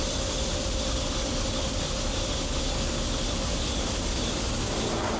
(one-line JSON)
{"title": "社子溪, Yangmei Dist., Taoyuan City - Next to the stream", "date": "2017-08-11 18:31:00", "description": "Next to the stream, Traffic sound, Insects, Cicadas, The train passes by, There is factory noise in the distance, Zoom H2n MS+XY", "latitude": "24.92", "longitude": "121.11", "altitude": "126", "timezone": "Asia/Taipei"}